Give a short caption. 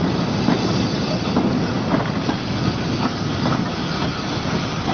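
Goods wagons and a brake van rolling slowly past, wheels clicking and clanking over rail joints and points, pushed from the rear by a Caledonian Railway 439-class 0-4-4 tank steam engine.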